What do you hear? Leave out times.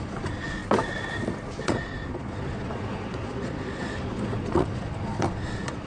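Scattered sharp metallic clicks and clinks of a 7 mm socket tool working the screws that hold a truck's instrument cluster.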